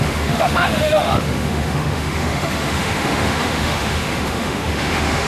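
Beach ambience: wind on the microphone over gentle surf, a steady rumbling hiss. A short exchange of voices comes through about half a second in.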